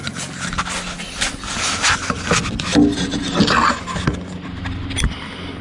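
Handling noise from the phone: close rubbing and scraping on its microphone, with a couple of sharp knocks about two and a half seconds in and again about two seconds later.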